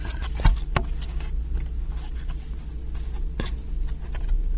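Thin wooden puzzle pieces of a 3D woodcraft stroller kit being handled and pushed into each other's slots: light scratching and rubbing of wood on wood, with scattered sharp clicks, a few louder than the rest.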